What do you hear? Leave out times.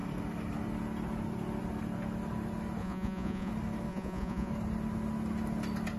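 A steady mechanical hum with a strong low tone and overtones above it, unchanging in pitch and level throughout.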